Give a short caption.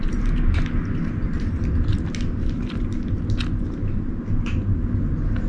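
A cat chewing a hand-fed treat close to the microphone: irregular small crunching clicks over a steady low room hum.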